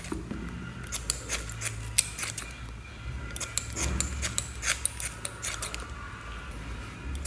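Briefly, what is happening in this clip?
Metal scissors snipping soft makeup sponges into small pieces: runs of crisp, quick snips with short pauses between them.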